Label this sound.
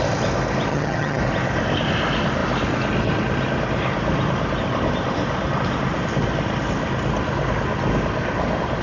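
engine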